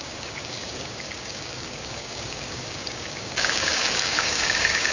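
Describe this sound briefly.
A steady soft hiss.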